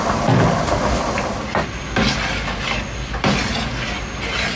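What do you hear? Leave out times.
A large pot of liquid simmering on a gas stove while a ladle stirs it, with a few sharp knocks of the ladle against the pot.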